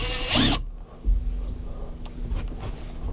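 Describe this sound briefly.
Cordless drill running in several short bursts, each with a high motor whine, as it drives screws and bores holes into a wooden packer on a boat's frame.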